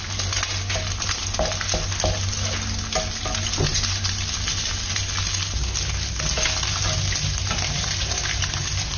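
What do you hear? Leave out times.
An egg frying in hot cooking oil in a frying pan.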